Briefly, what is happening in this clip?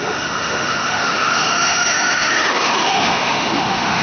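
LNER D49 class 4-4-0 steam locomotive passing close below.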